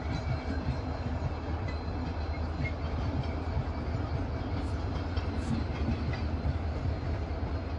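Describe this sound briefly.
Train rolling along the rails: a steady rumble of wheels on track with a few faint scattered clicks.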